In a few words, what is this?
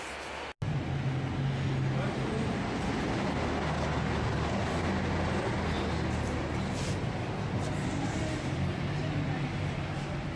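traffic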